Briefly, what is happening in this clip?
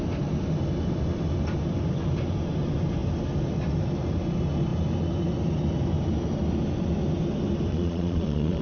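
Steady cabin noise inside a Boeing 737-800: a low rumble and engine hum with several steady tones and a faint high whine, unchanging throughout, with a few faint ticks.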